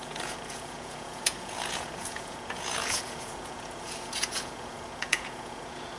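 Scattered light clicks and rubbing of a torque wrench on metal as the brake rotor's small hold-down screw is turned down to its torque.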